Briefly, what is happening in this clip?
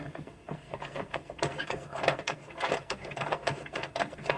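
Socket ratchet clicking in quick, irregular runs as bolts on the sheet-metal ceiling assembly of a camper's rooftop air conditioner are worked loose.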